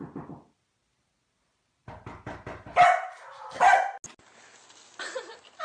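A dog barking, with two loud barks a little under a second apart, among quieter yaps and clatter.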